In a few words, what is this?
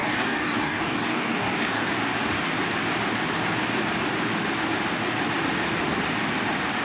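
background noise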